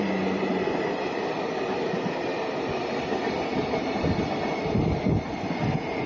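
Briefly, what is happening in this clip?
Freight train of container wagons and tank cars rolling past at close range, with a steady rumble and a dense clatter of wheels on the rails.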